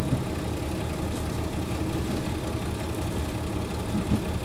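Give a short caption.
KiHa 40 series diesel railcar's engine idling steadily at a standstill.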